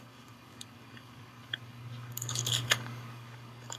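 Small paperboard milk carton being pried open by hand: faint crinkling and tearing at the spout, with a short burst of crackling about two and a half seconds in and a sharp click near the end.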